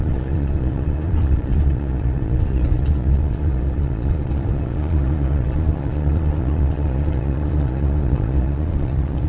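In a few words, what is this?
bus engine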